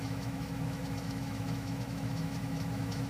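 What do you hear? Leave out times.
Steady low machine hum with faint, irregular high ticking over it.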